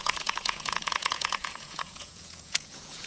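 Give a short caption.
Lew's Mach Crush baitcasting reel being cranked.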